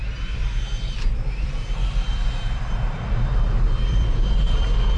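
Large diesel engine running steadily, a low rumble with a thin high whine over it.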